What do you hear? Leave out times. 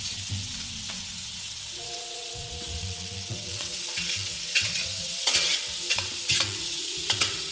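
Tiger prawns and freshly added diced tomatoes sizzling steadily in hot oil in a hammered copper lagan.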